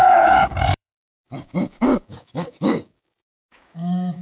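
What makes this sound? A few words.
tiger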